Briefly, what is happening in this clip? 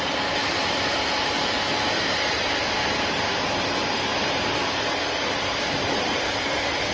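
Panasonic hand-held hair dryer running steadily: a constant rush of air with a faint, even hum in it.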